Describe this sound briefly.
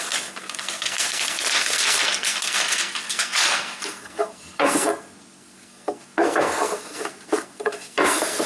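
A clear plastic drawer organizer tray being slid and pushed about in a lined wooden kitchen drawer. It comes as several bursts of scraping and rubbing with a few sharp knocks.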